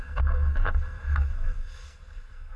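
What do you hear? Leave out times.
Low, uneven rumbling and buffeting on a helmet-mounted camera's microphone as a firefighter moves, over a steady hiss, with scattered knocks and clicks.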